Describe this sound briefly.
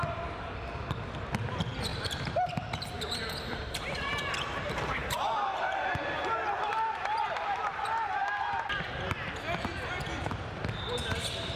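Basketball being dribbled on a hardwood gym floor, with repeated sharp bounces, sneakers squeaking in short bursts, and spectators and players talking and calling out, all echoing in a large hall.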